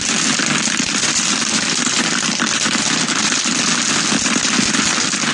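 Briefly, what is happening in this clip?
Popcorn kernels popping in a large open wok-style kettle: rapid, irregular pops in a dense crackle.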